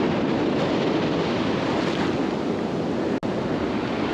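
Gulf surf washing up onto a sandy beach, a steady rushing wash with wind on the microphone. The sound drops out for an instant a little after three seconds in.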